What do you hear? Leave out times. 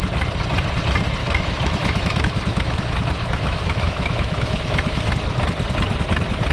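1944 John Deere Model L's 1.1-litre two-cylinder petrol engine running steadily under load while pulling a plough, with a few brief clicks over it.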